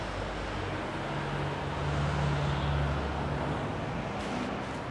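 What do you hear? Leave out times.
Steady road traffic noise.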